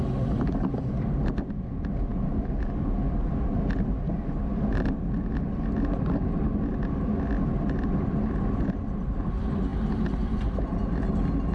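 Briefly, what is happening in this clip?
Loud, steady wind noise on a bike-mounted action camera's microphone while riding at race speed.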